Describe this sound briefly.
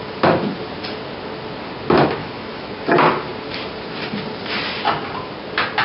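Several sharp plastic clicks and knocks as a mains plug is pushed into a power strip to power up a CRT TV through a series-bulb tester.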